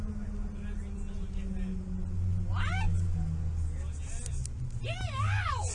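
Low steady rumble of a moving bus heard from inside, with short high wavering vocal cries about two and a half seconds in and again near the end.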